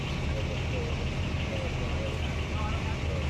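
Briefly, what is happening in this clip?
Emergency vehicle engines idling steadily, a low hum with a constant high-pitched whine above it, while indistinct voices of responders talk in the background.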